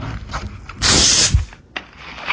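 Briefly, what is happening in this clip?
Screw cap twisted off a plastic 2-liter soda bottle: small crackling clicks as the seal breaks.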